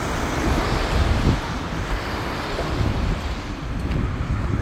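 Wind buffeting the phone's microphone with uneven low rumbles, over a steady hiss of falling rain and sleet.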